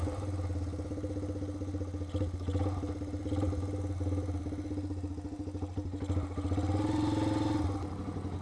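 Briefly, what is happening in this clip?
Kawasaki KZ200 (Binter Merzy) single-cylinder four-stroke engine running while the chopper is ridden.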